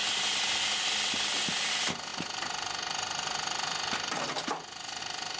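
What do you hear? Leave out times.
Automated print-and-apply labelling machine running: a steady mechanical whir with a few sharp clicks.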